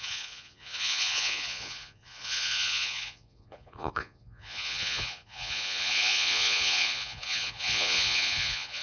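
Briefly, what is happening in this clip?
Small battery-powered electric drive motor and gearbox of a model New Holland tractor, whining in repeated runs with short pauses, its pitch rising and falling as the load changes while it climbs and rears up on sand.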